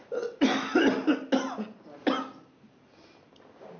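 A man coughing close to the microphone: a quick run of about five coughs in under two seconds, with one last cough about two and a half seconds in.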